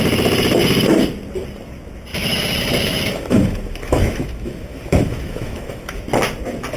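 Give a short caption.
Two full-auto bursts from an airsoft electric gun.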